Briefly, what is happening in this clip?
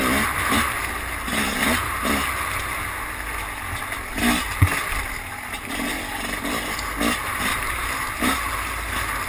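Enduro dirt bike engine revving up and down continuously on rough ground, heard through a helmet-mounted camera with a low wind rumble. There are a few sharp knocks.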